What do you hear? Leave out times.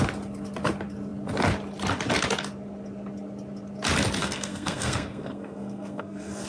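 Thin plastic bag crinkling and crackling in irregular bursts as a cat shifts inside it and a plastic toy rake prods it, with a few brief pauses.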